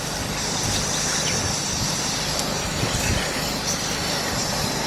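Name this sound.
ambience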